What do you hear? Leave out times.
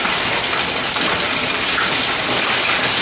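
Black plastic liner sheeting crinkling and rustling steadily as it is pulled and shifted over the frame of a float bed, with many small crackles.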